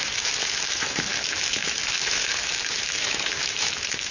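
Plastic zipper bag crinkling as it is squeezed to pour beaten egg into a hot frying pan, over a steady sizzle with many small crackles from the pan.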